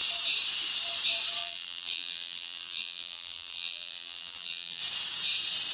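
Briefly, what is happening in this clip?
Cicada calling loudly.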